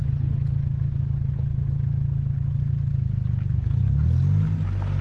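4x4 SUV engine running steadily close by; about three and a half seconds in its speed rises and then settles to a different pitch, as if the vehicle is briefly revved.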